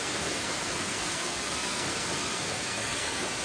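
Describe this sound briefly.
Waterfall pouring into a pool.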